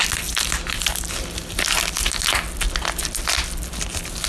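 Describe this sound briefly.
Horror foley of a person being eaten alive: irregular crunching, tearing and chewing that runs on in uneven clusters, over a faint steady low hum.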